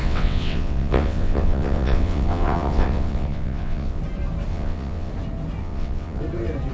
atmo in einem spielsalon, mittags
project: :resonanzen - neanderland soundmap nrw: social ambiences/ listen to the people - in & outdoor nearfield recordings